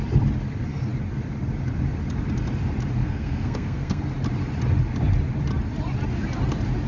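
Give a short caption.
Low engine and tyre rumble of a car driving slowly in city traffic, heard from inside the cabin.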